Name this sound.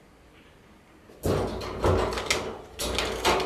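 pet cage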